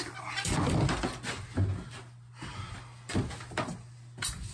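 Handling knocks: one heavy thud about half a second in, then a few lighter knocks and clicks, as a caulking gun loaded with a tube of construction adhesive is handled and set down on a wooden ledge. A faint steady low hum runs underneath.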